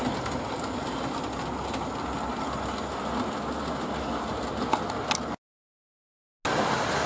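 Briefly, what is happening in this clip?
Model trains running on the layout: motor whirr and wheels clicking steadily over the rail joints.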